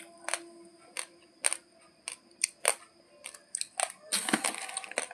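Raw basmati rice grains crunching as they are chewed: sharp, irregular cracks a few times a second, with a denser run of crackling near the end.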